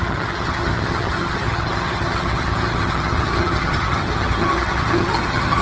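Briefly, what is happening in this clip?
Caterpillar D7G crawler bulldozer's six-cylinder diesel engine running steadily as the machine creeps forward on its tracks.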